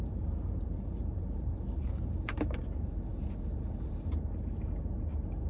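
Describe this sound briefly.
Steady low hum inside a parked car's cabin.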